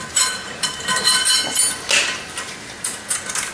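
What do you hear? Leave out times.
Light metallic clicking and scraping as thin steel brake pad slide clips are pressed into a rear brake caliper bracket by hand.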